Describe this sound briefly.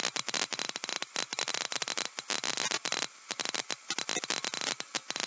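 Corded power tool cutting a deep mortise in hardwood.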